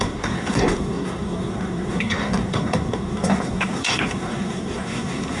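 Scattered light knocks and taps of hands and a wooden rolling pin on a floured wooden board as pie-crust dough is flattened and rolled out, with a sharper pair of knocks about three and a half seconds in. A faint steady hum runs underneath.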